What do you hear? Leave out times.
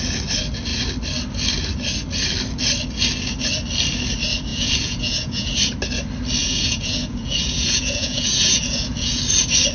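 Survival knife blade stroked back and forth across a wet whetstone, a repeated gritty scraping of steel on stone.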